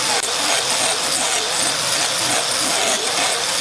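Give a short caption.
Angle grinder with a cutting disc running steadily against a spinning block of glued pine strips, the motor's whine under a continuous rasp of wood being ground away.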